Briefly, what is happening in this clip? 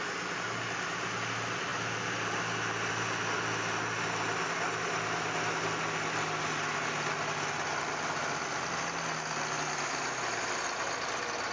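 Farm tractor engine running hard under load as it drags a weight-transfer pulling sled, growing steadily louder as it comes closer.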